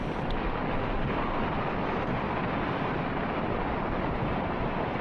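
Ice avalanche coming off a glacier icefall: a steady rushing roar of falling ice and debris, swelling slightly about half a second in.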